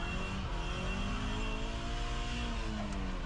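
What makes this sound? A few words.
car engine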